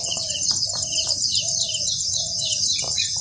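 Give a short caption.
Insects trilling steadily and shrilly, with birds calling repeatedly over them.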